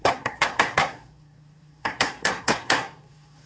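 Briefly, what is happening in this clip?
A serving spoon rapping against cookware while brown rice is dished up.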